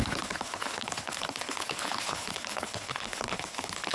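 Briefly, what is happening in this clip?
Steady rain falling, with many individual drops ticking sharply and irregularly close by.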